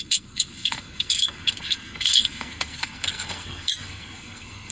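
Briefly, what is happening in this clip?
Irregular metallic clicks, snaps and scrapes of a Stoeger Cougar 8040 .40-calibre pistol being field-stripped by hand, as the slide, recoil spring and barrel come off the frame.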